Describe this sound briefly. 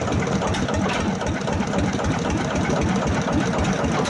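Yanmar LEL-type vertical diesel stationary engine running steadily with a rapid, even firing beat.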